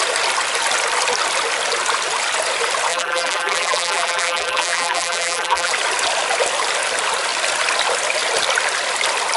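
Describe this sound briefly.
Forest stream running steadily: an even rush of flowing water with light trickling, unchanged throughout.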